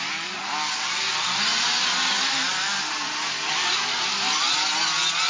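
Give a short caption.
Several RC off-road racing buggies' small engines running at once, each revving up and down in a high, buzzing whine as the cars race around the track.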